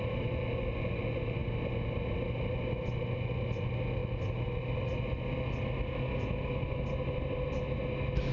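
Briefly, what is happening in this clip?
Motorcycle engine running at a steady cruise, mixed with wind and road noise, heard from a camera mounted on the bike's handlebars.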